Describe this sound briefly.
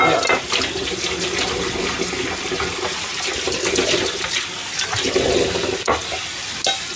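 Kitchen tap running into a stainless steel sink as freshly blanched squid is drained from a saucepan into a metal strainer and rinsed, with several sharp clinks of metal pan and strainer against the sink.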